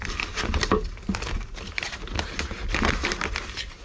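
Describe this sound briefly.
Irregular crackling, crinkling and clicking from a cat pressed right up against the microphone, with a few sharper clicks scattered through.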